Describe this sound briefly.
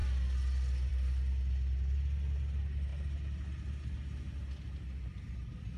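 An old Ford pickup's engine revs up and down as the truck churns through a mud hole and climbs out.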